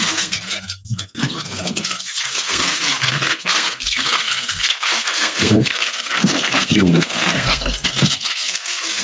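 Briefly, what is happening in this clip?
Old paper wallpaper being scraped off a plaster wall with a metal putty knife and pulled away.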